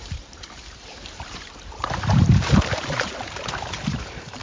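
Seine net being hauled out of the water onto a grassy bank: water splashing and sloshing, with wet netting and weed rustling and crackling. It gets louder about two seconds in.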